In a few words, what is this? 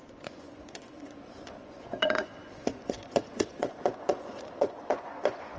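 wooden knocking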